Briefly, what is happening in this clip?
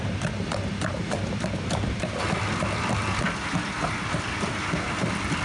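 Rice-dough kneading machine running with a low motor hum.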